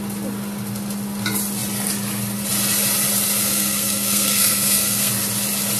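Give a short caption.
Wooden spoon stirring a simmering tomato sauce in an aluminium pot on a gas burner, the sauce sizzling.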